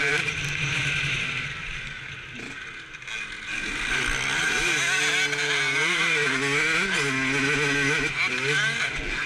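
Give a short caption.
Motocross bike engine running under the rider, revving up and dropping back again and again through the laps.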